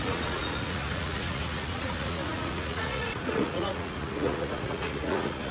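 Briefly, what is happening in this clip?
Water sizzling on a hot flat-top dosa griddle as it is splashed on and spread, a steady hiss with steam, with a few sharp clicks of the metal pot and utensil.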